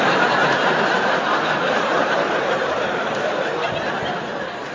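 Audience laughing at a stand-up punchline, a dense crowd laugh that starts at once and slowly dies away near the end.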